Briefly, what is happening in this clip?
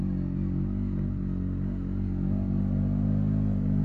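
ATV engine running at a steady speed.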